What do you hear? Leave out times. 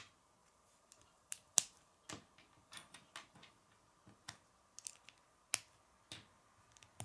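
K'nex plastic rods and connectors being handled and snapped together: irregular sharp plastic clicks and snaps.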